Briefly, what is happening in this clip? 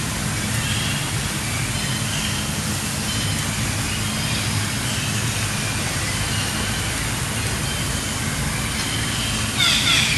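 Outdoor background: a steady low rumble with short, high chirps scattered through it.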